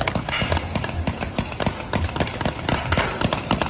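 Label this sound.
marker gun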